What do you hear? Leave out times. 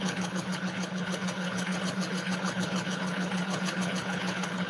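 Metal lathe running, turning an aluminium pulley blank between centers with a carbide insert cutting: a steady motor and gear hum with a fast, even ticking over it.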